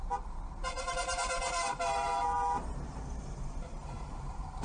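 Car horns honking in traffic: a few short toots, then two long blasts of about a second each, the second at a different pitch, over a low rumble of traffic.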